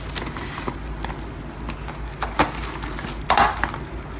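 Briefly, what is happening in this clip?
Plastic cling wrap being pulled from its box and pressed over a stainless steel tin of cherry tomatoes: soft rustling with about half a dozen sharp clicks and knocks of the wrap box and metal tin.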